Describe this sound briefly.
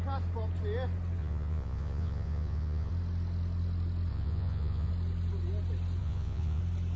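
Narrowboat's diesel engine running with a steady low hum.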